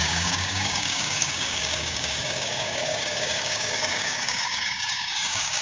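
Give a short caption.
Battery-powered toy train running on plastic track: the steady whirring rattle of its small motor and gears, with the clatter of its wheels over the track joints.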